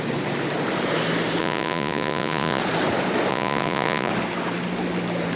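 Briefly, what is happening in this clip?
Jet ski engine droning close by with a slightly wavering pitch, over the rushing hiss of its wake and spray.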